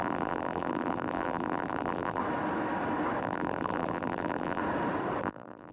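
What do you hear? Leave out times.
A 3D-printed ride-on tank's electric drive and plastic tracks running loudly over the ground with a steady motor whine.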